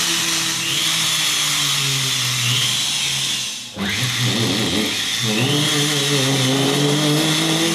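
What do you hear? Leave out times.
Jeweller's flexible-shaft rotary tool spinning up and running a small abrasive bit on a white gold ring. Its whine drifts in pitch as the speed changes.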